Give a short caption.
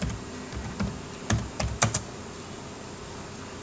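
Typing on a computer keyboard: irregular runs of keystrokes with short pauses between words.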